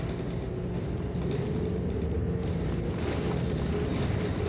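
Inside a New Flyer XN40 natural-gas city bus under way: steady engine and road noise, with the engine note rising slightly about halfway through.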